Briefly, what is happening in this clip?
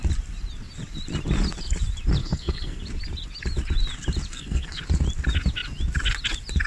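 Small birds chirping.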